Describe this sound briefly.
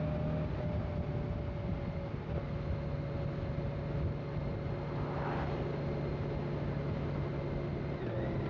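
Honda Gold Wing's flat-six engine running under way, heard from the rider's seat over steady wind noise. A whine rises slowly and drops back several times.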